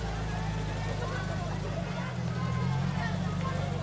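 Steady low engine rumble of an open-topped UAZ jeep driving at walking pace, with voices faintly in the background.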